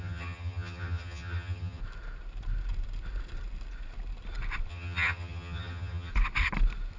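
Mountain bike rolling over a wooden ladder bridge: a steady low rumble from the tyres and bike, with several sharp clattering knocks in the second half.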